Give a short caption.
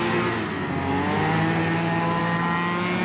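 Racing hovercraft engines running hard, their pitch rising and falling as the craft speed up and slow down, with more than one engine note overlapping.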